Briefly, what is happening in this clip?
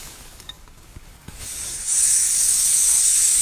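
Screw-on gas canister camping stove.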